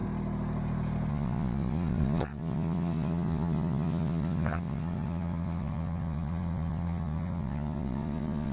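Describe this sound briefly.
John Deere 400-series garden tractor engine running steadily, with a few brief sudden dropouts in the sound.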